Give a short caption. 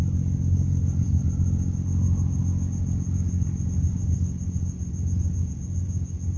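A motor running steadily off-screen, giving a low, even rumble, with a faint high steady trill over it.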